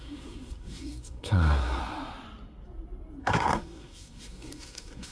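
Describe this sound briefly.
Hand tools and a plastic nursery pot being handled over a metal work tray.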